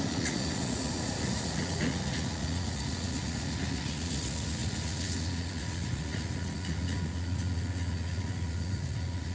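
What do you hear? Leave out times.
Diesel-electric freight locomotive at the tail end of a coal train running with a steady low engine rumble as it rolls past and away, growing slightly quieter.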